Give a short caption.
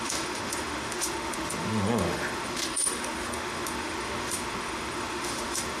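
Loose 3/8-pitch saw chain clinking and rattling now and then as it is handled.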